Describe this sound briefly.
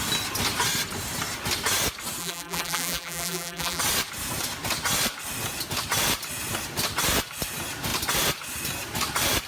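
Automatic aerosol can filling line running: a steady hissing machine noise with rapid, irregular clacks and knocks from the air-driven filling heads and the metal cans moving along the conveyor.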